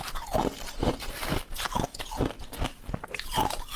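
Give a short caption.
Shaved ice being crunched and chewed close to a clip-on microphone: a dense, continuous run of crisp crunches.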